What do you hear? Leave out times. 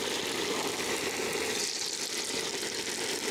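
Batter-coated green gram balls deep-frying in hot coconut oil in an iron kadai: a steady, even sizzle.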